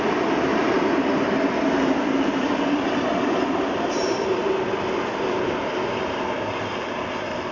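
DRB1M diesel train with its 2M62U locomotive section running along the track: steady rumble of wheels on rail mixed with the locomotive's diesel engine. A short high squeal comes about three and a half seconds in, and the sound fades over the last few seconds as the train draws away.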